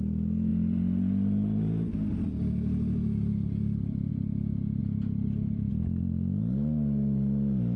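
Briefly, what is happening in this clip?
Yamaha MT-09's three-cylinder engine through a Revoc SP carbon full exhaust system, heard from the rider's seat.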